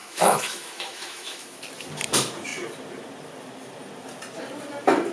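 Three short knocks about two seconds apart, the first and last the loudest, over faint room noise.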